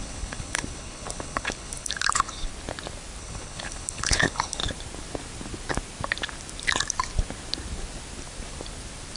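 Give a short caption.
Close-miked mouth sounds of a lollipop being licked and sucked: scattered wet smacks and clicks.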